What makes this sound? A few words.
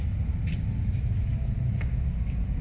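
footsteps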